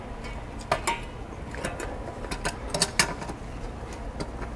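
A handful of faint, irregular clicks and taps from a plastic JM3 oil filter wrench being lifted off and re-engaged on a spin-on oil filter, mostly in the middle of the stretch.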